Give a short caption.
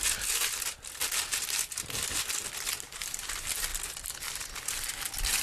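Wax paper crinkling and crumpling as it is wrapped and pressed by hand around a steering wheel rim freshly packed with body filler. It makes a continuous fine crackle.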